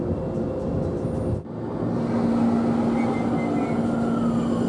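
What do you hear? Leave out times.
Electric train sounds at a station.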